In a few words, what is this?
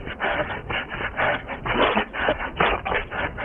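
footsteps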